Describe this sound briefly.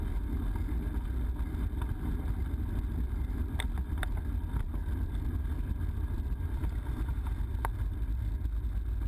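Steady wind rumble over a GoPro action camera's microphone on a moving bicycle, heavy in the low end.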